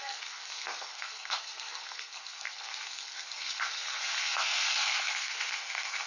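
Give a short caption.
Salmon fillets sizzling steadily in a frying pan on an induction hob.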